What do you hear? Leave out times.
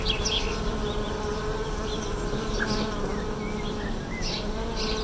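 Bees buzzing as they fly about feeding in flowers, a faint hum that wavers in pitch.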